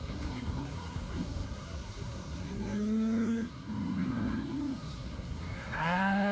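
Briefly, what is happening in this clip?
Cat 330F L tracked excavator working its boom and bucket: the engine runs under a steady load while the moving arm gives out about half a dozen loud, drawn-out pitched groans, some rising and some held level, each starting and stopping abruptly.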